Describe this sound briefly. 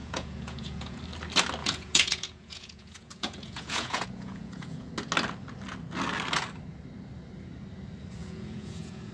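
Plastic toy construction vehicles clattering and knocking against each other and a wooden board as they are pushed along and tipped into a tub: irregular sharp knocks, over a steady low hum.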